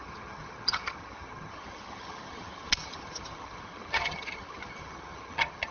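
About six sharp clicks and light clinks of small objects being handled, spread out one at a time with a short cluster near the middle, over a steady background hiss.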